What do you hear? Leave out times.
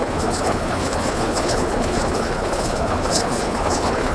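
Ambience of a quiet railway station platform: a steady, even hiss with faint scattered clicks.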